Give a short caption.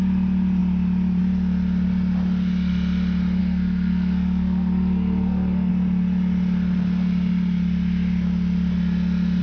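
ATV engine running at a steady, even speed as the quad is ridden over snow.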